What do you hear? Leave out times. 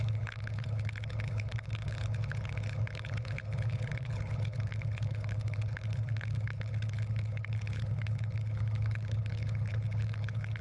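Harley-Davidson Breakout's V-twin engine running steadily while riding at road speed, under a dense hiss of rain and wind on the microphone.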